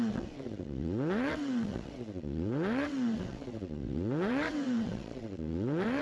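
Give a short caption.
Kawasaki ZX-25R's 249 cc inline-four engine, through a long-canister Over Racing Japan exhaust, revved repeatedly in quick throttle blips at a standstill, each rising to about 8,000–10,000 rpm and dropping back toward idle.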